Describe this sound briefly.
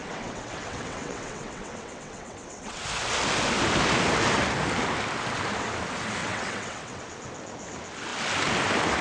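Small lake waves breaking and washing up a fine pebble beach.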